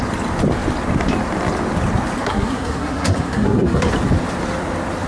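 Wind rumbling on the microphone aboard a small sailboat, a Beneteau First 20, with a faint steady drone underneath. Irregular knocks and thumps come from the boat, the loudest cluster about three and a half seconds in.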